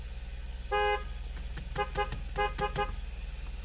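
Car horn honked to scare off nearby black bears: one short honk about a second in, then a quick run of about five short toots. The car's engine idles steadily underneath.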